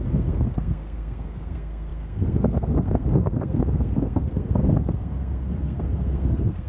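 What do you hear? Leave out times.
Gusting wind buffeting the microphone over the running engine of a small passenger ferry.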